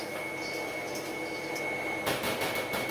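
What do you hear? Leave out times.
Electric stainless-steel peanut butter grinding mill running steadily as it grinds peanuts, a constant hum with a high whine. Several bursts of clicking and clatter, typical of a metal spoon against a steel bowl and glass jars, come over it.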